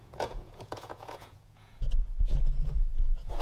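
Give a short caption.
Vinyl plank cutter's blade pressed down through a rigid vinyl plank, giving a crunching, crackling cut with low thuds.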